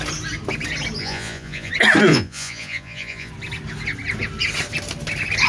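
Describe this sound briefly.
Young ducks quacking and calling in short bursts while feeding, with many small taps and clicks.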